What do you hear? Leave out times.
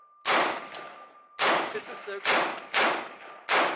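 Noveske Infidel Gen 4 AR-15 rifle in 5.56 with a 13.7-inch barrel and KX3 flash suppressor, fired semi-automatically.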